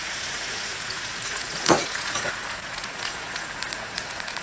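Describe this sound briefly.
Vegetables stir-frying in peanut oil in a large pan, just after soy sauce went in: a steady sizzling hiss with scattered small crackles, and one sharper knock a little past the midpoint.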